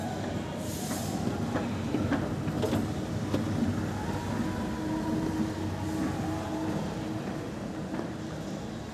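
Steady mechanical hum made of several low tones, with a few faint clicks.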